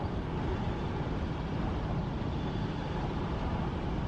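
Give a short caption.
Helicopter in flight: a steady, loud drone of engine and rotors with a faint whine above it.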